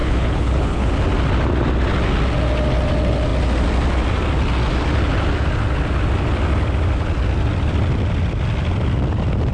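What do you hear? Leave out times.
Helicopter in steady flight heard from inside the cabin with the doors open: the constant low beat of the rotor and engine under a rush of wind through the open doorway.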